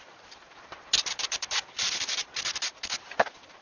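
Fingers rubbing over a painted helmet shell: a string of short scratchy rubs starting about a second in and lasting about two seconds, the longest stretch near the middle.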